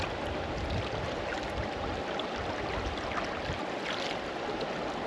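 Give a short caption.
Shallow stream running steadily, with scattered light knocks and splashes as a collapsible water bag is filled and handled.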